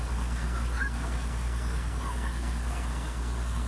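Excavator's diesel engine running steadily at idle with a constant low hum, over muddy water rushing down a freshly dug drainage channel.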